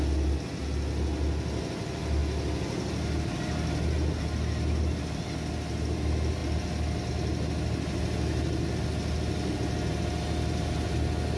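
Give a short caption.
Motor boat's engine running steadily under way: a low rumble with a faint steady whine above it, over wind and water noise.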